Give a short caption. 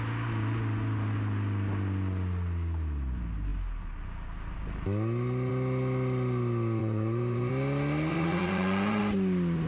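Exhaust note of a 1990 Mazda Miata's 1.6-litre four-cylinder engine through a Car Make Corn's V-III dual-tip exhaust, heard at the tips while driving.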